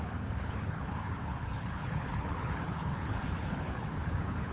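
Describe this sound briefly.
Steady low vehicle rumble heard from inside a stopped car's cabin.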